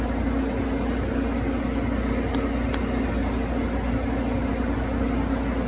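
Minka Aire Simple 44-inch ceiling fan running steadily at speed: a constant motor hum under the even rush of air from its blades.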